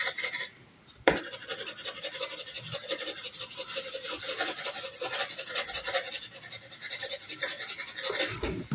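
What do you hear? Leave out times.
Yellow coloured pencil scratching on paper in quick back-and-forth colouring strokes, faint, breaking off briefly a few times.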